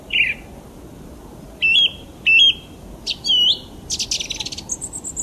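Bird calls: a series of short separate chirps, several with sudden pitch jumps, then a rapid buzzy trill and a run of thin, very high notes near the end.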